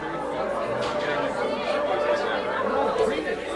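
Many people talking at once in a hall, overlapping conversations with no single voice standing out.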